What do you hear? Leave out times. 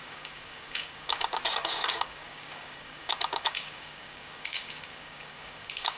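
Quick runs of small plastic clicks and rattles in several short bursts, from the plastic case and gears of a quartz wall-clock movement being handled and pried apart by fingers.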